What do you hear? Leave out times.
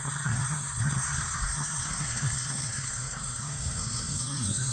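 Steady high-pitched trilling of a cricket chorus, under a low uneven rumble.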